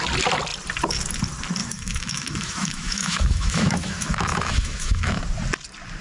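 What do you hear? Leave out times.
Water splashing and sloshing against a boat, with scattered knocks and clatter of handling on the boat.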